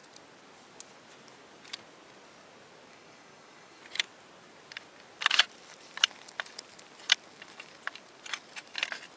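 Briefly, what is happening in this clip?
Split kindling and sticks knocking and clattering on a steel fire tray as a small campfire is laid and lit.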